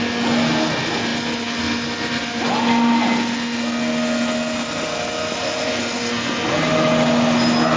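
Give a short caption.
CNC oscillating knife cutting machine running: a steady motor whir with a few humming tones that shift as the gantry and tool head move over the bed.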